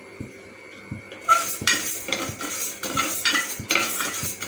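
A spoon stirring split moong dal as it dry-roasts without oil in a metal pressure cooker, scraping and clinking against the pan in quick repeated strokes that start about one and a half seconds in.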